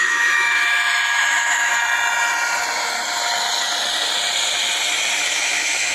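An N-scale model M62 diesel locomotive passing, its DCC sound decoder playing the diesel engine sound through a tiny speaker, mixed with the whine of the model's electric motor, the tones sliding in pitch. After the locomotive goes by, the freight wagons roll past on the track with a steady hiss.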